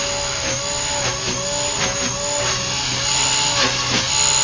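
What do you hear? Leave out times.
Blade Fusion 180 electric RC helicopter's motor and rotor whining steadily at stunt-one flight-mode headspeed, the pitch dipping briefly half a dozen times as the rotor takes load.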